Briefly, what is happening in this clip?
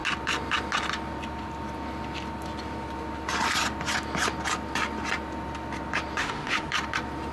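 Plastic spatula scraping sauce out of a plastic bowl in quick, faint strokes, in three spells with short pauses between.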